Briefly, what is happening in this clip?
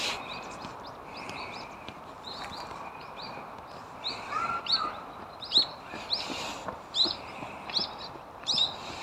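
Small birds chirping faintly.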